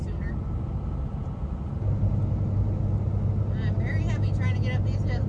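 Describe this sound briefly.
Steady drone inside a Kenworth T680 semi-truck cab at highway speed, engine and tyres on a wet road.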